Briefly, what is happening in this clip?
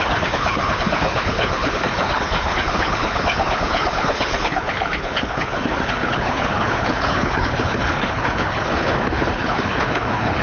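A 15-inch gauge miniature steam train runs past close by. Its carriage wheels clatter and click steadily over the rail joints.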